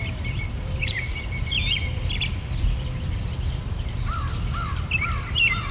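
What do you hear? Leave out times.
Outdoor nature soundscape: many birds chirping and calling in short sweeping notes over a steady pulsing chorus of insects, with a low rumble underneath.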